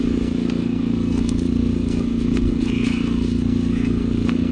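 An engine running steadily under gloved hands scraping and scooping dry sandy soil, with a sharp scrape or click just before the end.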